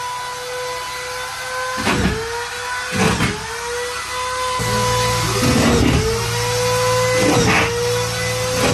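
Electric power tool running with a steady high whine. About six times, roughly every second and a half, its pitch dips briefly with a short rasping burst as it bites into the work under load, then recovers.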